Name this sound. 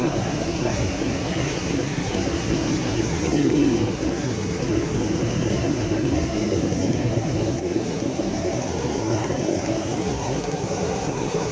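surf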